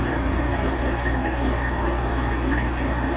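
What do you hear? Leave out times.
Cab-over semi truck's diesel engine idling steadily, with a deep, even rumble.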